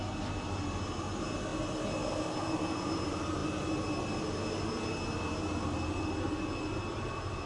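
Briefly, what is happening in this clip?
Steady outdoor rumble and hiss with faint voices in the background.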